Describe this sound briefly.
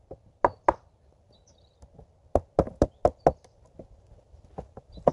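Sharp wooden knocks.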